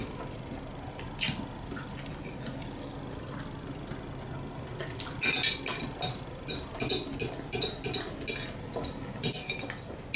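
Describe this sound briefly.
A small metal child's fork clinking and scraping against a ceramic plate: a couple of single clinks.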